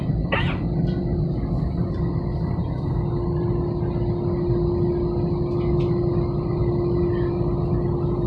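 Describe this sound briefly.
Steady low rumble of a jet airliner's cabin on the ground before takeoff.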